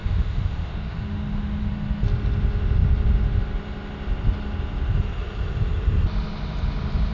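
Wheeled excavator's diesel engine running with a heavy low rumble and a steady hum as the tiltrotator grapple lifts and swings a concrete pipe.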